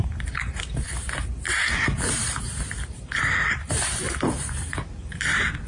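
A resting dog's quiet mouth noises and breathing: soft clicks and wet smacks, with a few short breaths.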